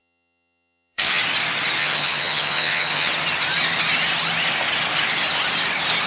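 Silence, then about a second in a sudden cut to loud, steady outdoor traffic noise with a low hum underneath and thin, high squeaky chirps running over it.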